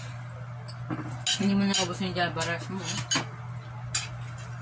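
Cutlery clinking and scraping against ceramic plates during a meal, with scattered sharp clicks. A short murmured voice sound about one and a half seconds in, over a steady low hum.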